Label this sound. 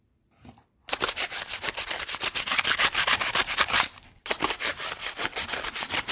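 aluminium foil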